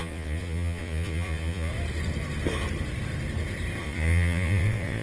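Low rumble of off-road vehicle engines idling, swelling and rising in pitch about four seconds in as one revs up.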